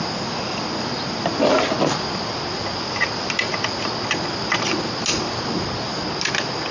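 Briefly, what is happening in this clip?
Steady, high-pitched chorus of insects in the grass, with a scatter of short, light clicks and knocks as the bolt-action .22 rifle and gear are handled.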